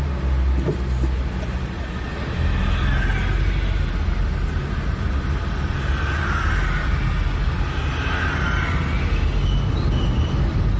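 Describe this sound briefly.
Car engine and road rumble heard from inside the cabin while driving slowly in city traffic.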